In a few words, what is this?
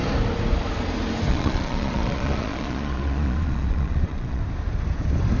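crow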